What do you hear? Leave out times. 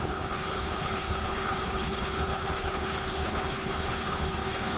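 Band sawmill running idle, not cutting: a steady machine hum with several constant whining tones.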